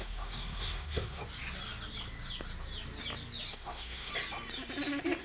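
Repeated short bird calls over a steady, high, pulsing insect drone, with one sharp click near the start.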